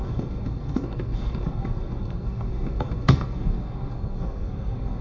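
Computer keyboard typing: irregular keystrokes, with one louder click a little past two and a half seconds in.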